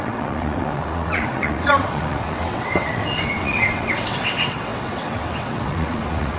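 Birds chirping and calling in a tree-lined open lawn, with one louder, quick call falling in pitch about one and a half seconds in, over a steady low hum.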